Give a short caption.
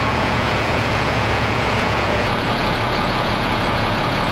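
A heavy diesel engine, likely a fire engine, running steadily at idle, giving a loud, even noise.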